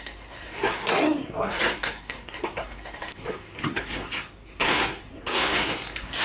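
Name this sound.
plastic bag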